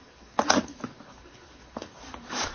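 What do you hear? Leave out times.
Utility knife cutting through packing tape on a cardboard box, with scraping and rustling of the cardboard. Irregular sharp clicks and knocks run through it.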